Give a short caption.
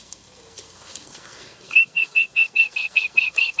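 A bird calling close by.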